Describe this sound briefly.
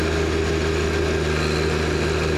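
John Deere 1025R compact tractor's three-cylinder diesel engine running steadily, its pitch holding even throughout.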